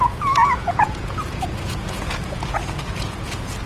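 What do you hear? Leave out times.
Litter of newborn puppies squeaking and whimpering as they jostle at their mother's teats to nurse. The short high squeaks come thick and overlapping.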